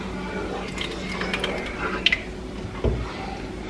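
A wooden spoon scraping tomato paste out of a tin can and stirring it into thick sauce in a pot, giving faint scrapes and a few light taps, with one sharper tick about two seconds in, over a low steady hum.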